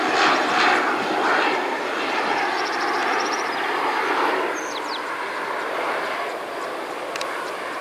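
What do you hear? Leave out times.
Bombardier Dash 8 Q400 turboprop on approach, its engines and propellers droning as it passes low overhead.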